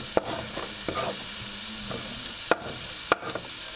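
Chopped onion sizzling as it lands in hot oil in a frying pan, a steady hiss that starts suddenly. A wooden spoon knocks sharply about four times as it scrapes the onion off a cutting board into the pan.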